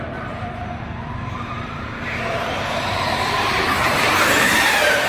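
Traxxas Slash 4x4 RC truck accelerating on concrete: its electric motor whine rises in pitch over several seconds along with tyre noise, loudest about four and a half seconds in, then drops off sharply near the end as the truck passes.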